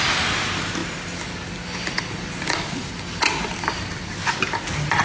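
A handful of scattered sharp clicks and light knocks from the rechargeable battery pack being handled at the Teknetics G2 metal detector's control box, over a low steady hum.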